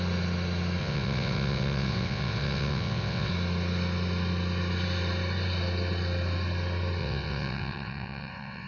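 Komatsu PC210 hydraulic excavator's diesel engine running steadily under load as it digs and lifts a full bucket of soil, a low even drone that turns quieter about seven seconds in.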